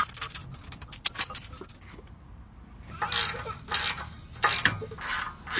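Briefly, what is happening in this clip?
Ratcheting wrench clicking on a 14 mm exhaust flange nut. It starts as light, irregular ticking.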